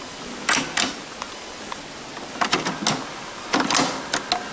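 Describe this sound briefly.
Piano-key transport buttons of a Fisher CD-4020 cassette deck clicking as they are pressed and released, mostly in quick pairs.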